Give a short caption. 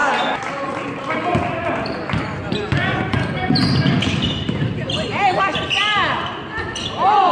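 Basketball bouncing on a hardwood gym floor during play.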